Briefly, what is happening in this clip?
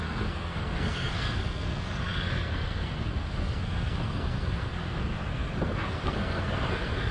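Wind buffeting the microphone over the steady drone of a motorcycle's engine and tyres, riding at a constant road speed.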